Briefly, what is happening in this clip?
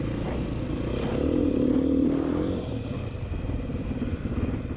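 Beta 500 RR-S single-cylinder four-stroke dual-sport motorcycle running under way, its revs rising and falling again and again as the throttle is rolled on and eased off. Scattered sharp clicks and rattles are heard over the engine.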